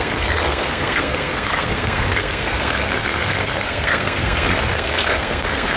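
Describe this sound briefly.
Steady rain falling on a wet paved road and roadside vegetation.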